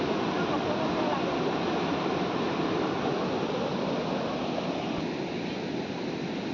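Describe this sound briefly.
Muddy floodwater pouring through a breached river embankment and across a road, a loud, steady rush of water.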